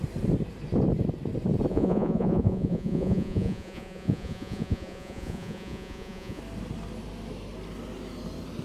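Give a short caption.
Heavy diesel earthmoving machinery running steadily with a low hum.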